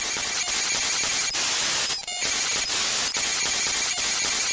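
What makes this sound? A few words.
static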